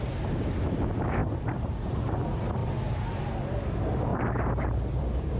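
Wind buffeting the microphone on the deck of a moving boat, over the steady low running of its engine and water churning in its wake.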